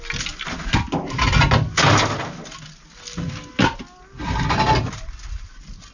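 Three sharp knocks or thuds, the loudest about two seconds in, the last a little before the four-second mark.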